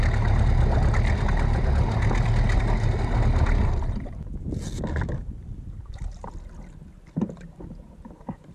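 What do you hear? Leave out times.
Tohatsu outboard motor running steadily at low speed.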